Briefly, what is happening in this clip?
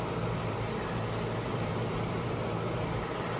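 A 1980 Cessna 172N's four-cylinder Lycoming O-320 engine and propeller running steadily in flight, heard as a constant drone from inside the cockpit.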